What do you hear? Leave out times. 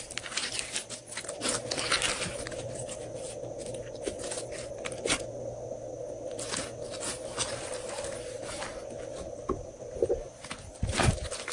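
Glossy slime being kneaded, folded and stretched by hand.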